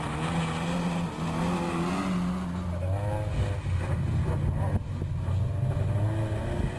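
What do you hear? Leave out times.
Rally car engines revving hard and dropping back again and again as the cars are thrown through turns on a wet gravel course, with a hiss of flung gravel and water.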